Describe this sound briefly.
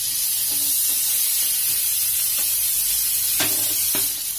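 Chopped onion sizzling as it fries in hot butter and oil in a pan, stirred with a wooden spatula.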